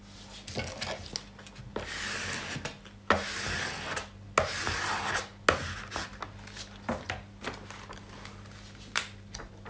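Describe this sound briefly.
A diamond-painting canvas and its plastic cover film being handled: rustling, rubbing and scraping, broken by sharp crinkles and small knocks.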